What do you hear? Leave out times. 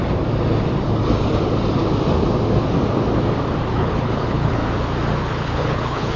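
Ocean surf washing up and draining back over the sand in a steady hiss.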